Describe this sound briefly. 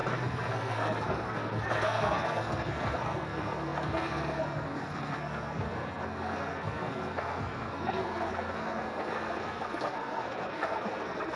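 Pool water splashing and lapping close to the microphone as a swimmer swims freestyle, with a low hum underneath that comes and goes.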